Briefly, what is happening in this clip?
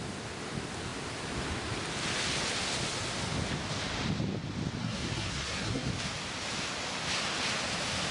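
Ocean surf breaking and washing up a sandy beach in repeated swells, with wind rumbling on the camera's microphone.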